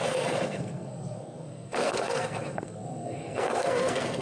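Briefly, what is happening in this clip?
Electric whine of a 1/8-scale RC crawler's 550 brushed motor and geared drivetrain, wavering in pitch with the throttle as it crawls over rock.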